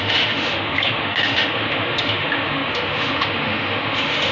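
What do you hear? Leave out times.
Spoon stirring thin yogurt in a stainless steel bowl.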